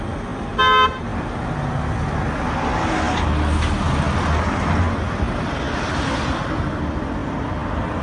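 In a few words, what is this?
road traffic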